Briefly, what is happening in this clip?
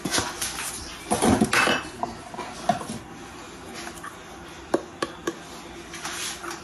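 Cooking clatter: metal utensils clinking and scraping against a pan and spoon rest in scattered bursts.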